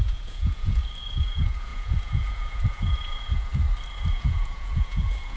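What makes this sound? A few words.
heartbeat sound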